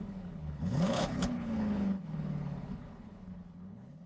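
Vehicle engine revving several times, pitch climbing and settling, with a brief whoosh and a sharp click about a second in; it fades out near the end.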